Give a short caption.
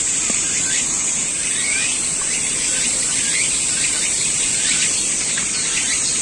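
Steady high-pitched outdoor insect chorus, with short falling chirps repeating throughout.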